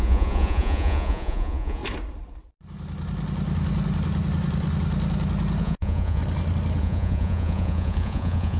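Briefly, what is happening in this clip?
ATV engine running as the quad works through deep snow, a low heavy rumble.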